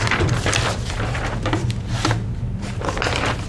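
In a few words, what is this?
paper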